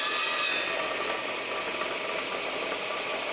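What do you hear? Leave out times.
Table saw starting up and running steadily.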